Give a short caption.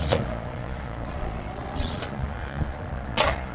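Electric stand-up forklift working its forks under a wooden crate in a cargo van's bay.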